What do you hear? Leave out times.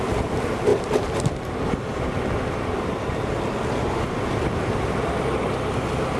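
Honda Dio scooter riding through city traffic: its small single-cylinder engine running steadily under road and wind noise.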